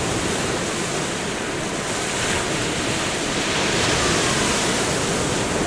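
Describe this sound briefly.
Ocean surf breaking and washing ashore: a steady rushing wash that swells and eases with the waves.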